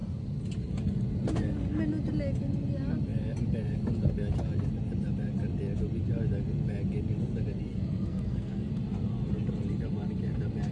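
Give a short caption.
Steady low rumble in the cabin of a narrow-body jet airliner taxiing on the ground, from the jet engines and the rolling of the aircraft, with faint voices in the cabin.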